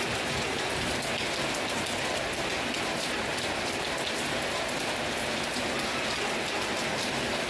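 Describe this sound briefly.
Heavy rain falling steadily, with sharp individual drop ticks now and then.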